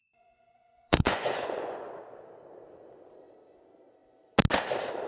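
Benelli semi-automatic shotgun fired twice, about three and a half seconds apart, each shot echoing and fading away over a couple of seconds.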